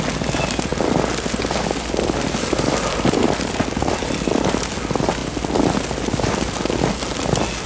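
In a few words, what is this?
footsteps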